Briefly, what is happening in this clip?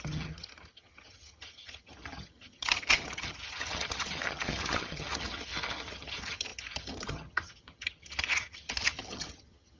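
Gym chalk being crushed and crumbled, crunching and crackling in irregular bursts with a couple of short pauses.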